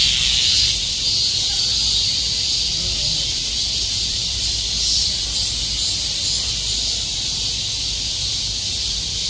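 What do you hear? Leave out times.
Chorus of many cicadas calling at once: a loud, steady, high-pitched drone with no breaks.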